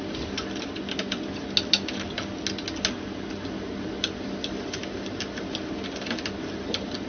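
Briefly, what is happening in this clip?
Scattered small clicks and taps of hands handling the scooter's rear brake caliper, brake cable and fender, over a steady low hum.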